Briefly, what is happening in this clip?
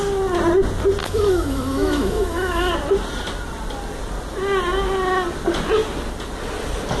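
A string of drawn-out, wavering, cat-like vocal cries, several in a row.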